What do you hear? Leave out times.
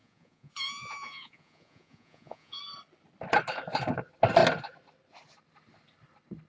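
Kitten meowing.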